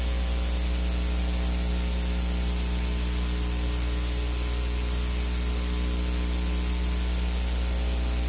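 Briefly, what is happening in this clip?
Steady electrical mains hum with a ladder of overtones, under a constant hiss: background noise on the soundtrack of a silent film transfer, with no other sound.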